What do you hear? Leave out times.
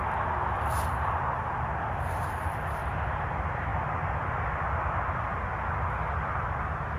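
Steady outdoor background noise: an even low rumble with a soft hiss above it, and no distinct events.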